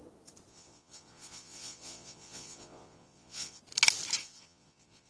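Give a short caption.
Stanley aviation snips cutting thorns off lemon tree branches, with sharp snips now and then.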